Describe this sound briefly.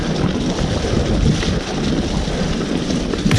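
Wind buffeting a bike-mounted camera's microphone, over the rumble of a mountain bike's tyres rolling through mud and puddles on a wet dirt track.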